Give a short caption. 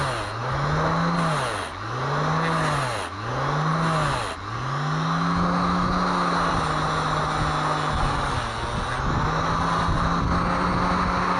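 An electric power tool's motor running with a steady hum.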